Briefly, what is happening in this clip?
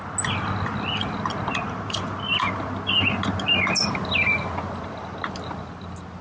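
A small flock of hens moving about their run.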